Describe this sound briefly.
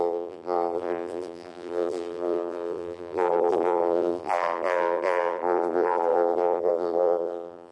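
Dogs barking in a shelter kennel block, several barks overlapping.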